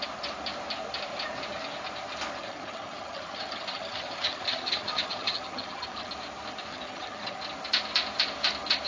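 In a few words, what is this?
animal calls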